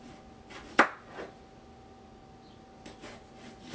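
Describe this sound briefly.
Kitchen knife slicing pickling cucumbers into spears and knocking on a wooden cutting board in separate strokes.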